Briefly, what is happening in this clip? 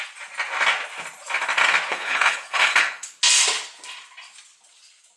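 Brass parts of a Gustav Becker clock movement clinking and clicking as the movement is taken apart by hand: a dozen or so sharp metal clicks and knocks.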